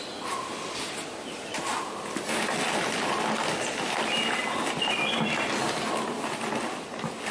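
Outdoor ambience: a few short bird chirps over a steady hiss, with scattered rustles and clicks that grow busier about two and a half seconds in.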